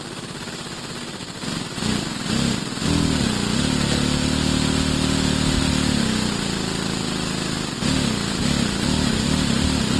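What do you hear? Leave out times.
Homemade laser-cut plexiglass V8 compressed-air engine with brass cylinders and aluminium pistons, running on shop air with a rapid chuffing of exhaust puffs and air hissing.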